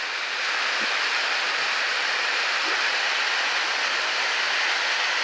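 Steady, even rushing of a mountain stream's water running over granite rock.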